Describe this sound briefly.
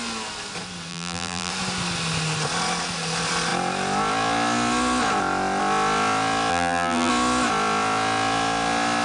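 Caterham R400 engine heard from the cockpit at racing pace, its pitch rising as it accelerates and dropping at each gearchange and lift for the corners.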